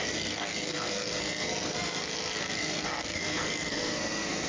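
Electric dog grooming clippers with a number 10 blade running steadily, shaving through a Schnauzer's damp coat along its back.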